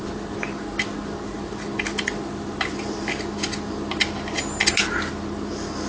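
Small scattered metal clicks and taps of tweezers and scissors working cotton wick into the coils of a rebuildable dripping atomizer, with one sharper click about four and a half seconds in. A steady low hum runs underneath.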